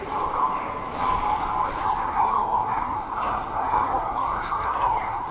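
Echoing background din of a large underground station concourse: an indistinct, steady midrange hum of distant activity that eases off slightly near the end.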